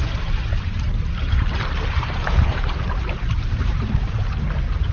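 Small waves lapping and washing against shoreline rocks, over a steady low rumble.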